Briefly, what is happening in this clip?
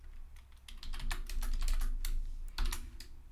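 Computer keyboard keys clicking in quick bursts as commands are typed, over a low steady hum.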